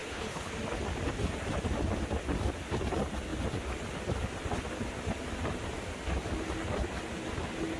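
Wind buffeting the microphone over the steady running of a fast tour boat's motor at speed on a river.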